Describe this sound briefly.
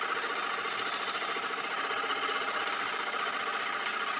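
Homemade cymbal lathe's motor running steadily, a crash cymbal spinning on it.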